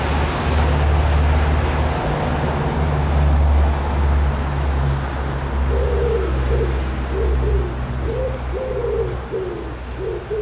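A pigeon cooing, a run of short wavering coos repeating from about halfway through, over a steady low rumble. Faint high chirps of small birds come and go.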